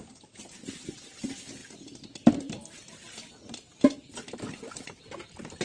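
Chickens pecking grain from a feeding dish: rapid, irregular taps and clicks, with two louder knocks, about two and a half and four seconds in.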